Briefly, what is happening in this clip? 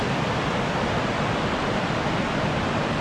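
Rushing water of a fast-flowing mountain waterfall and beck, running high after heavy rain: a steady dense rush that jumps in level at several cuts.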